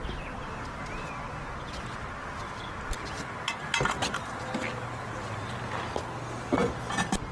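A steady hiss for about three seconds, then a quieter background with a few sharp metal clinks. Near the end comes a cast-iron Dutch oven lid, loaded with hot charcoal briquettes, clanking twice as it is set down on the pot.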